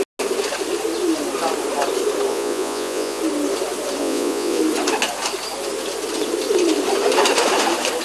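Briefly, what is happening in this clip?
Several domestic fancy pigeons cooing, their low coos overlapping without a break.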